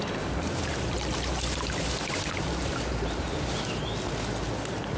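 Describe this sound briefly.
Steady flow of shallow river water, with a few short rustles and small splashes as hands work through reeds and the shallows by the bank.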